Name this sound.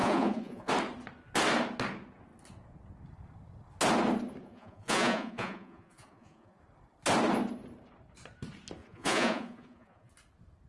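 rifle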